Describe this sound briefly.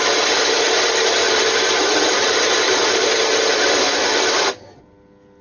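Bench drill press driving a hole saw into a metal plate: a steady, loud grinding and scraping of the saw's teeth over the motor's running hum.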